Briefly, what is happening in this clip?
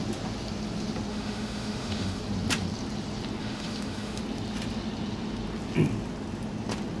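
Breaded eggplant sticks deep-frying in a pot of hot oil: a steady sizzle, broken by a few sharp clicks of chopsticks against the pot and tray.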